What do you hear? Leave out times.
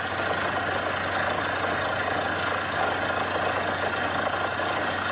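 Borewell drilling rig at work, drilling into the ground.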